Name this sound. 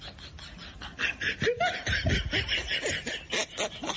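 laughter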